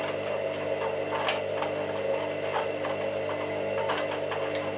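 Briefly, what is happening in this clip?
Candy Smart Touch front-loading washing machine's drum turning during the wash, its motor giving a steady hum with irregular light clicks and taps from the tumbling wet laundry.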